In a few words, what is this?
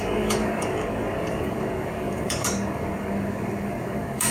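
bicycle tools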